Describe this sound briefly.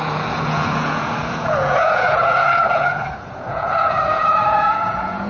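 Chevrolet Aveo's Continental tyres squealing as the car skids and drifts, in two long stretches over its engine.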